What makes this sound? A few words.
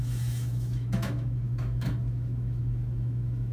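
hum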